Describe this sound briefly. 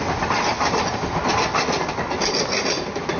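Mumbai suburban local trains: the electric multiple unit carrying the recording runs at speed, its wheels clattering rapidly over rail joints, while another local passes on the next track.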